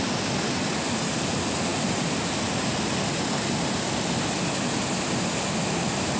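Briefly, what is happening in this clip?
Torrent of muddy water pouring from a drainage pumping station's outlet pipes, past their flap gates, into the channel below: a loud, steady rush.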